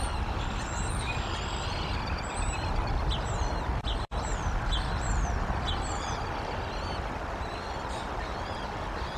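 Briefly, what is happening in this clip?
Birds chirping and calling in quick, high, short notes throughout, over a steady low rumble.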